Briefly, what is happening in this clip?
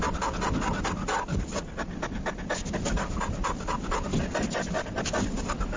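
A man panting hard from exertion during continuous pull-up-bar and dip exercises.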